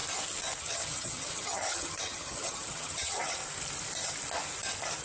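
Chopped onions and curry leaves sizzling in hot oil in an aluminium kadai as they are sautéed, with a spatula stirring and scraping against the pan in irregular clicks.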